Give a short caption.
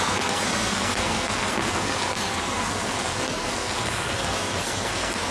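Steady rain falling, with many single drops ticking sharply close to the microphone.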